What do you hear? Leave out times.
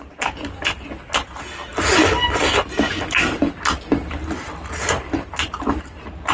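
Close-miked chewing of pork curry and rice eaten by hand.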